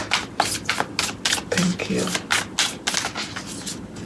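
A deck of tarot/oracle cards being shuffled by hand: a quick, irregular run of soft card snaps and clicks, with a brief hum from the reader about halfway through.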